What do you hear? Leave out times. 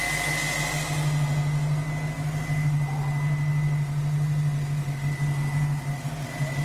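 Ford 289 V8 of a 1966 Mustang idling steadily, its exhaust pulsing in a quick, even rhythm.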